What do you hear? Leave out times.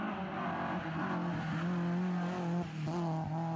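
BMW E30 318iS rally car's 1.8-litre four-cylinder engine at full throttle, revving high and climbing in pitch through the gears, dropping at each shift and off-throttle into the bends, heard over several separate passes.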